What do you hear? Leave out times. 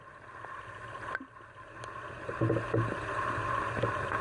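Underwater sound from a camera submerged in a lake: muffled water noise with a steady low hum and many sharp clicks and knocks, breaking off abruptly several times.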